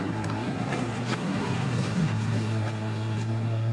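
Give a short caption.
A steady low hum of several held tones.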